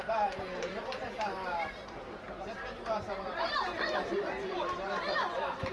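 Several voices talking and calling out over one another, with no single clear speaker.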